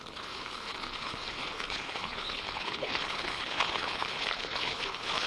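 Bicycle rolling over a dirt track, its tyres crackling on grit with many small clicks, growing steadily louder as it approaches.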